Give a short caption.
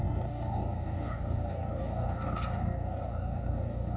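Tractor's diesel engine running steadily under load while pulling a potato planter through the soil.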